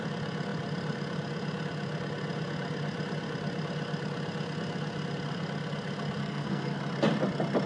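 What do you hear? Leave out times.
JCB 1700B backhoe loader's engine idling steadily.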